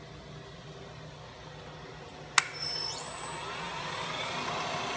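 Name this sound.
milling machine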